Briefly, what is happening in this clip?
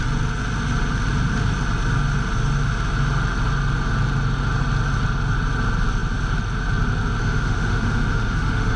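Motorcycle engine running steadily while riding at an even cruising speed, with a constant rush of wind and road noise.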